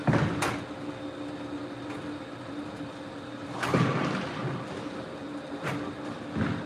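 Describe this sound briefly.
Bowling-centre background: a steady hum under several separate crashes and knocks from the lanes.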